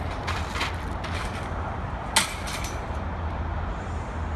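Wire shopping trolley rattling and clanking as it is handled, with a few light clicks in the first second and one sharp clack about halfway through, over a steady low rumble.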